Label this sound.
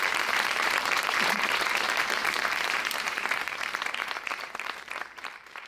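audience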